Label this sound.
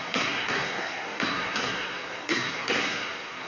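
basketball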